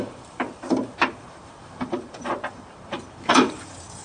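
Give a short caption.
Hood gas strut's socket end being pushed onto its ball-stud mount.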